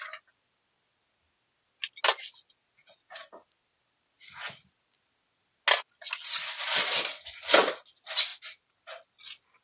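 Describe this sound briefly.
Packing paper and plastic wrap rustling and crumpling as parts of a new horizontal metal-cutting band saw are unwrapped and lifted from their box, with short knocks of the parts being handled and set down.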